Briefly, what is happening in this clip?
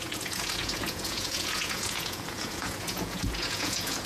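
Hand squishing and kneading clear slime full of Orbeez water beads.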